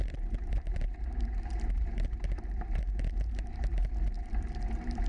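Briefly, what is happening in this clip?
Steady low rumble of a bicycle riding over snow, heard through a bike-mounted action camera, with wind buffeting the microphone and many small knocks and rattles from bumps in the trail.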